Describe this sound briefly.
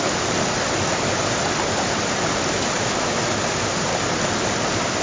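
Clear mountain stream rushing over mossy boulders in small cascades: a steady, even rush of water.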